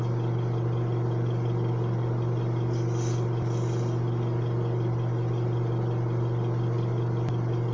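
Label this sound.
faucet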